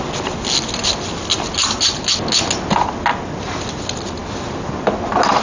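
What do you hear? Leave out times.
Scattered clicks and metallic clinks of hands and tools working on the ignition coils and spark plugs of a car engine, to get at the plugs and swap them.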